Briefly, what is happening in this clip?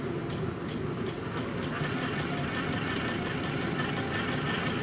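Juki sewing machine stitching, chain piecing quilt fabric.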